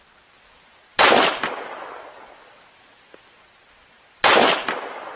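Two 9mm pistol shots, 115-grain FMJ rounds, about three seconds apart, each a sharp crack followed by an echo that dies away over about a second and a half.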